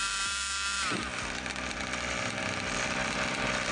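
Small two-stroke gas engine of a 1/5-scale RC car held at high revs, a steady high-pitched whine that drops in pitch about a second in, then runs rougher at lower revs.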